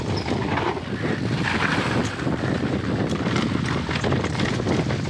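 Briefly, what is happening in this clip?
Mountain bike descending a dry dirt trail at speed: knobby tyres rolling and crunching over loose dirt and gravel, with scattered clicks and knocks from the bike, and wind buffeting the microphone.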